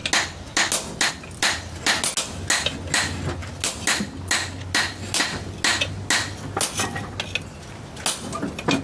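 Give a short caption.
Hammer blows on a red-hot steel blade cut from a tractor plough disc, resting on a post anvil. Some fall on a hot chisel held on the steel to cut its outline, others straight on the blade.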